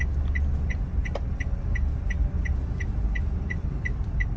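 Inside a small car moving slowly: low engine and road rumble, with the turn-signal indicator ticking evenly about three times a second.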